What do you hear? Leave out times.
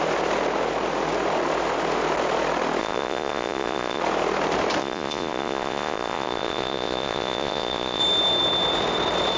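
Radial aircraft engine of a twin-engine bomber starting up.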